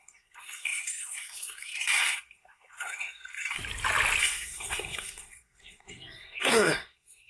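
Water splashing and dripping from a cast net full of thrashing fish as it is gathered up and lifted out of shallow water, with a sharp splash about one and a half seconds in. Near the end comes one short vocal sound that falls in pitch.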